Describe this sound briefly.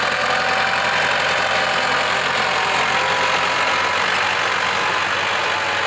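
Kubota L4708 tractor's 47-horsepower diesel engine running under load as it pulls a disc harrow through ploughed soil.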